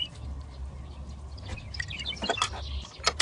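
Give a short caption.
A few sharp clinks and knocks from a spoon and glass ketchup jar.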